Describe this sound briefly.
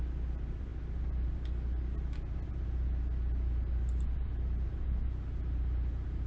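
Steady low rumbling hum of background noise with a few faint, short clicks from keyboard keys.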